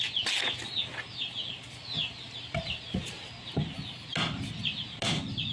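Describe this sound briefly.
A hand-forged long chopping knife of leaf-spring steel hacking into a length of green bamboo, testing the edge. The blows are sharp and sudden.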